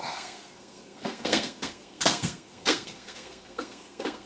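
Hard plastic tackle containers being moved and set down on a wooden table: a string of irregular knocks and clatters, about eight of them, starting about a second in.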